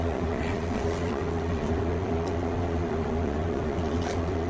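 Steady machine hum: a low drone with a constant mid-pitched tone, unchanging throughout, with a few faint clicks of items being handled.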